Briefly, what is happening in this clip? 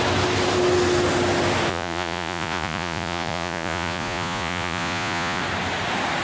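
Road traffic passing on a wide road.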